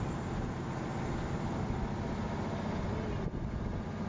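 Water-bus engines running loud and steady, a dense low rumble heard from on board close to the engines.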